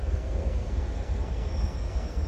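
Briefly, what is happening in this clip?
G8 diesel-electric locomotive approaching down the line, a low engine rumble growing steadily louder.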